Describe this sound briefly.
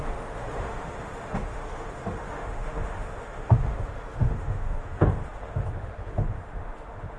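Scattered knocks and thumps of timber being handled on a wooden boat roof.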